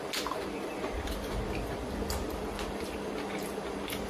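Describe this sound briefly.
A man chewing a mouthful of chicken curry: faint, irregular clicks and smacks from his mouth, over a steady low hum.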